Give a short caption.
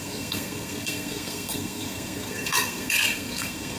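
Spoon and fork clinking and scraping against a shallow metal serving pan as food is scooped up: a handful of separate sharp clinks.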